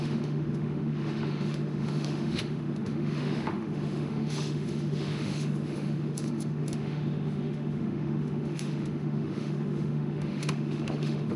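A steady low hum runs throughout, with a few faint, sharp metallic clicks from time to time as a wire circlip is worked into a piston's wrist-pin bore with needle-nose pliers.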